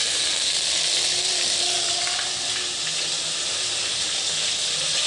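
Food sizzling in a hot pan, a steady hiss, with a few short high falling chirps near the end.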